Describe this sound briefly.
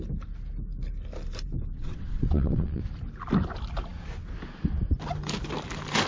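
Handling noise on a plastic fishing kayak: irregular knocks, scrapes and rustling as an insulated fish bag packed with bagged ice is opened and a freshly caught skipjack tuna is handled over it.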